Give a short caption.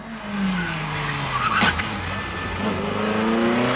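Competition cars on a slalom course under hard acceleration, one after another: engines revving up through the gears, the pitch climbing and dropping back at each shift.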